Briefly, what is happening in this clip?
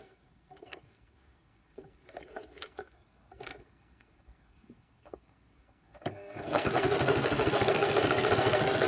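Singer Heavy Duty 4432 sewing machine with a walking foot stitching black leather.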